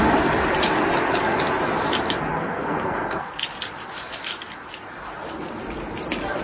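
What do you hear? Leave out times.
Several guinea pigs munching lettuce leaves.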